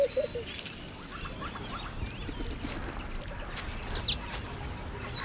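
Wild birds calling: scattered high chirps and short whistled notes, sparse through the middle and growing busier near the end, with a brief low warbling call right at the start over a faint outdoor hiss.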